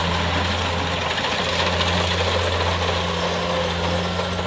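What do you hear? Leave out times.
Kubota DC70 Plus combine harvester cutting rice, its diesel engine running loud and steady under harvesting load with an even hum.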